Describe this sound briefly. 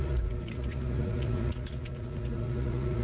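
Steady electrical hum and hiss from the recording setup, with a few faint clicks scattered through it.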